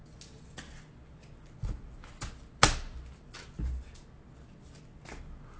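Trading cards and a clear plastic rigid card holder being handled, with scattered light clicks and taps and one sharp click a little past halfway.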